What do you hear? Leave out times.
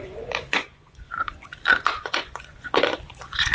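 A person biting and chewing pieces of a dry terracotta clay pot close to the microphone.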